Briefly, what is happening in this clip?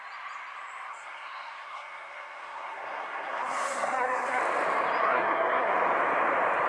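Jet airliner's engines heard as a steady rushing noise during the landing rollout.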